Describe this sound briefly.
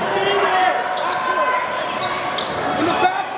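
A basketball bouncing on a hardwood gym floor during a youth game, amid continuous chatter and calls from players and spectators in a large gym hall.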